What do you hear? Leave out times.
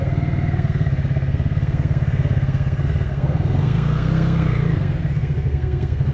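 Small motorcycle engine running steadily as the bike is ridden.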